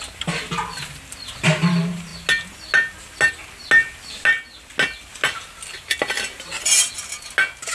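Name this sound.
vegetable cutting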